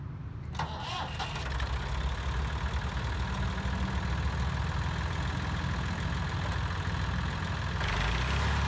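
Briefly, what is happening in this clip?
Three-cylinder Perkins diesel engine of a Massey Ferguson 240 tractor being started.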